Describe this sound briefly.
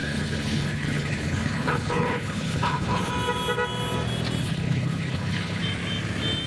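A convoy of motor vehicles driving past, engines running and revving up.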